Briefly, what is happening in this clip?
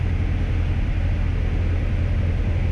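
Steady low drone of a Piper PA-28's engine, propeller and airflow heard inside the cabin, with the engine throttled back for a glide approach after a simulated engine failure.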